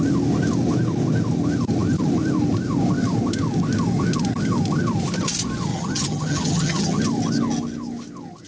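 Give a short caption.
Police car siren on a fast-cycling yelp during a high-speed pursuit, over road and wind noise.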